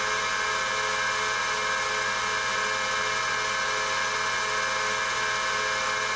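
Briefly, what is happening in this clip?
Tsugami BS32C Mark II CNC Swiss-type lathe running: a steady machine whine of several tones, with a fast pulsing hum underneath, that does not change.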